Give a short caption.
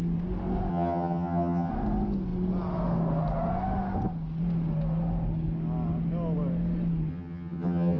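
Mazda MX-5 NC's four-cylinder engine running hard, its note stepping up and down, with tyres squealing at intervals as the car slides through corners.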